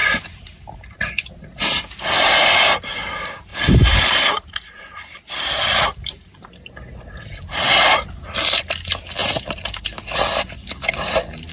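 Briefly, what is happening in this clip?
A person eating spicy instant cup ramen with chopsticks: slurping and chewing noodles in separate short bursts.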